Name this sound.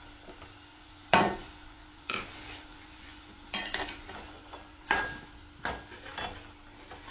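spoon and pot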